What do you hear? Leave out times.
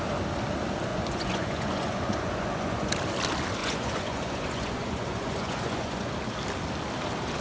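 River water rushing steadily over and around rocks, with a few brief sharp sounds scattered throughout.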